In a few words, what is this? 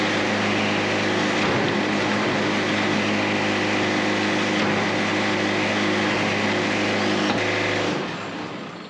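sawmill engine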